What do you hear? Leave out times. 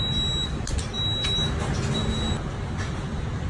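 Steady low rumble of a commercial kitchen with its extractor hood running.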